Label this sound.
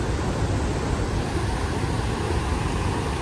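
waterfall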